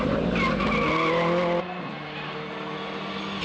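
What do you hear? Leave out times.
R5 rally cars (a Ford Fiesta R5 and a Skoda Fabia R5) driven flat out, their turbocharged four-cylinder engines revving hard, dropping on the brakes and climbing again.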